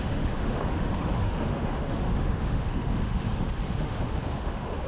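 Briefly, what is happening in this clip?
A 2020 Toyota 4Runner TRD Off Road driving along a dirt trail: a steady low rumble of its 4.0-litre V6 and tyres on dirt, with wind buffeting the microphone.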